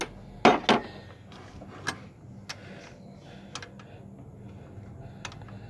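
Irregular metallic clicks and knocks from work on the alternator's threaded adjuster bolt as a new drive belt is being tensioned, the loudest pair about half a second in.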